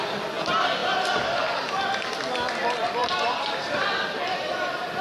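Hubbub of many people talking and calling out at once in a large sports hall, with a few sharp knocks among the voices.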